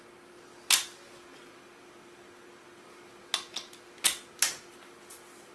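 Hard plastic clicks and knocks of a new three-pin mains plug being wiggled in a new switched wall socket: a sharp click about a second in, then a quick run of five more about three and a half seconds in, over a faint steady hum.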